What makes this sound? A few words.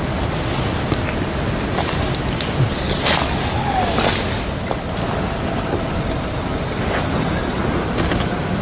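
insects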